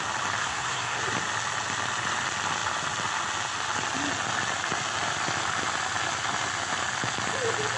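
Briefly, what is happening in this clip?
Hot ghee in an iron kadhai sizzling steadily as spoonfuls of pakora batter fry in it.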